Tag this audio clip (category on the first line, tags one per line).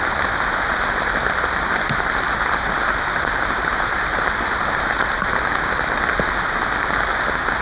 Soundscapes > Nature
modified-soundscape
artistic-intervention
nature
alice-holt-forest
data-to-sound
weather-data
natural-soundscape
Dendrophone
sound-installation
field-recording
phenological-recording
soundscape
raspberry-pi